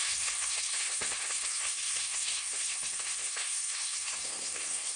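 Sliced onions sizzling in hot coconut oil in an aluminium pressure cooker: a steady hiss with small crackles as the onions start to fry.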